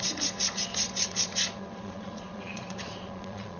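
Ratcheting screwdriver clicking about five times a second as it backs out a bolt on an automatic transmission's valve body, stopping about one and a half seconds in. A steady low hum continues underneath.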